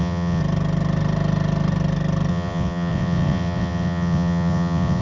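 Small outboard motor running at a steady speed, holding one even pitch with a fast, fine pulse.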